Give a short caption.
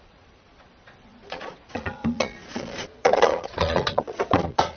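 Stainless steel basins and dishes clanking and clattering as they are handled.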